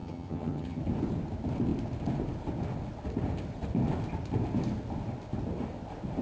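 Hoofbeats of a red roan draft-cross horse cantering on the soft dirt footing of an indoor arena: dull, low thuds repeating with each stride in a rolling rhythm.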